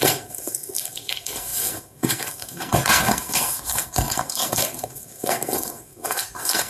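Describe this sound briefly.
Cardboard shipping box being opened with a folding knife: packing tape cut and pulled and the cardboard flaps handled, giving irregular rustling, crinkling and scraping with a few sharp clicks.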